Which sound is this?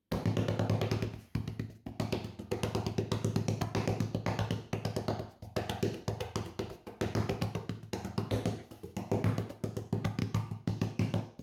Sound effects > Human sounds and actions
TAP TAP TAP
tap tap on a wooden table